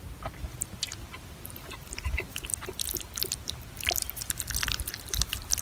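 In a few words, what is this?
fork in pasta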